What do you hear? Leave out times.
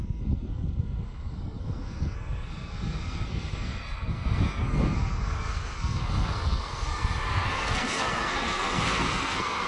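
Xicoy X-45 model gas turbine of a radio-controlled jet whining as the plane flies past.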